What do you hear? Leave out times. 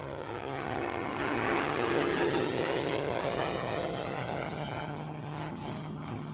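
An aircraft flying over.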